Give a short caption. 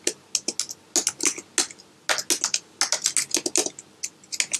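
Typing on a computer keyboard: quick, irregular runs of keystrokes with short pauses between them.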